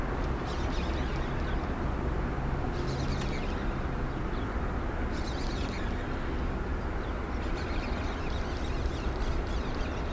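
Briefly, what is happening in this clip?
Steady rush of river water below a dam.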